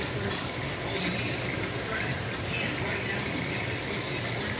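Aquarium filtration running: steady water flow with a low pump hum from the saltwater display tanks.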